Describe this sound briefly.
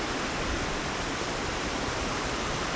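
Small waterfall cascading down rock into a creek: a steady, unbroken rush of water.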